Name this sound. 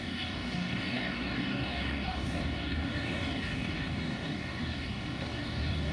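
diesel train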